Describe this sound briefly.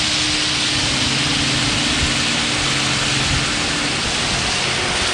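Butter-and-masala mixture sizzling on a hot flat iron tawa.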